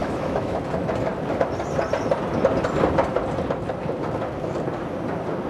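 Metro train running on its rails, the wheels clattering with many small clicks; the clatter is densest and loudest about one and a half to three seconds in.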